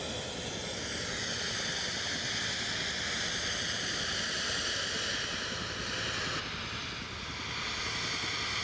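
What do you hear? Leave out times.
Small jet turbine engines of a jet-powered carbon-fibre wingsuit running in flight: a loud, steady rushing noise with a high whine whose pitch drifts up and down.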